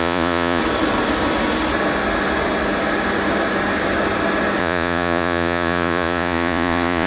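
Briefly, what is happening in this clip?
A 1950s SIP Hydroptic No 6 jig borer running, its 150 mm four-cartridge facing cutter turning at about 130 RPM and taking a light skim pass across a steel plate: a steady machine hum with the scrape of the cutting.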